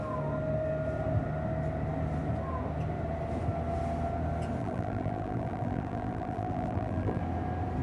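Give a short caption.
Meitetsu 1030 series electric train running, heard from inside the car: a steady rumble with a motor whine rising slowly in pitch as the train gathers speed, and a few sharp clicks.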